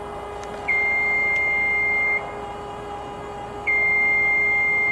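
Genie Z-40/23N boom lift's motion alarm sounding long, steady high beeps, about a second and a half on and a second and a half off, twice, while the boom lowers. Under the beeps runs a steady machine hum from the lift's drive.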